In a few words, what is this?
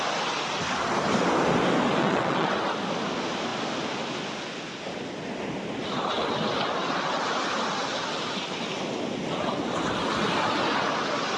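ocean waves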